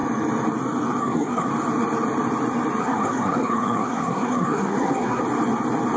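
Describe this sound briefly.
A handheld heating tool held into the base of a rocket stove switches on sharply and runs with a steady, loud rushing roar, heating the stove's bottom and pipe to get the draft going.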